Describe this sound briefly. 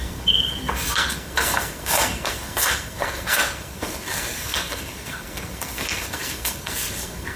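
Small slips of paper being handled and unfolded: irregular crisp crinkles and rustles. A few short high chirps cut through.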